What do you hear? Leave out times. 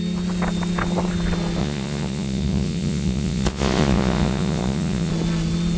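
Multirotor drone's electric motors and propellers humming steadily as heard from its onboard camera, with a faint high whine above the hum.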